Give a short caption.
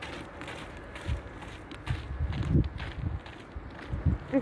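Footsteps of a person walking, a string of irregular soft thumps mixed with rustling from a handheld phone.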